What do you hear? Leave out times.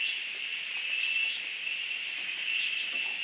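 Steady, high-pitched shrill of a forest insect chorus, with short pulses ticking irregularly above it.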